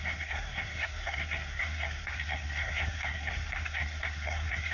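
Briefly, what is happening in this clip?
Underwater sound beside a trolled fishing lure: rapid, irregular clicking over a low steady hum.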